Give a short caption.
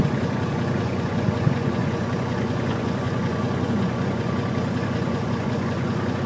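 Toyota 4x4's engine running slowly and steadily as the truck crawls down a rocky slope.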